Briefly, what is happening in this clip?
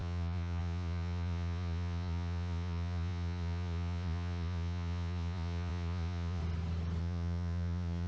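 Cessna 172's piston engine and propeller running steadily in cruise flight, heard inside the cabin as a loud, even low hum.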